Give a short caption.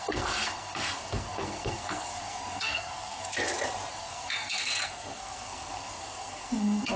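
A wooden spatula stirs and scrapes spices in hot oil in a frying pan, in repeated strokes, over a faint steady sizzle.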